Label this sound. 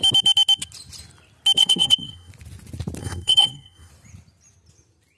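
whistle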